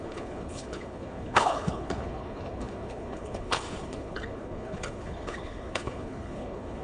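Badminton rally: rackets striking a shuttlecock, a sharp crack every second or so, the loudest about one and a half seconds in and another strong one about three and a half seconds in, over the steady hum of a quiet hall.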